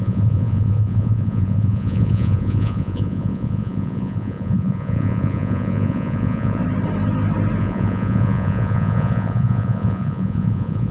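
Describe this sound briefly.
Engine and road noise heard from inside the cabin of a moving vehicle.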